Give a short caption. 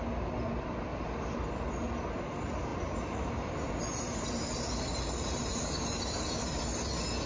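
N700-series Shinkansen pulling in along the platform, its rolling noise growing steadily louder as it nears. A high hiss cuts in and out several times over the steady rumble.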